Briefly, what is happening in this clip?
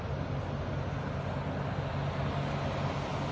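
Steady city traffic noise with a constant low hum underneath.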